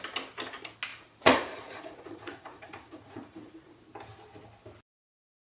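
Clamps being set and tightened on a plywood table saw top: irregular knocks and clatters of the clamps against the wood, with one sharp, loud knock about one and a half seconds in. The sound cuts off suddenly shortly before the end.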